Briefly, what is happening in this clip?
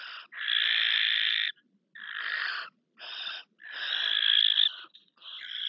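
Barn owls screeching: harsh, hissing screeches in a run of six, the first two long and the rest shorter, as the female takes a delivered mouse from the male at the nestbox.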